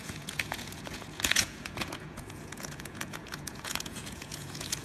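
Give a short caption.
Scissors snipping through a padded bubble mailer, with the paper envelope and bubble wrap crinkling and tearing as it is opened.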